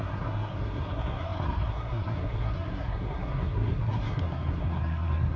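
Low, steady engine and road rumble heard from inside a vehicle's cabin, with a faint siren wail falling in pitch near the start.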